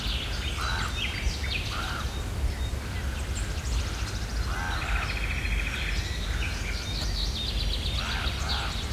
Forest Day Atmos
Forest with birds - Atmosphere
Recorded with:
Rode NTG3
Tascam DR40X
If you use this. Please tag me!